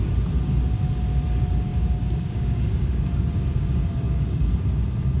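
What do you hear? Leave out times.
Cabin noise of a jet airliner landing: steady engine rumble under a whine that slowly slides down in pitch.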